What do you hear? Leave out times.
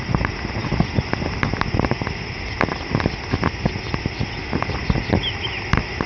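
Steady high-pitched insect chorus.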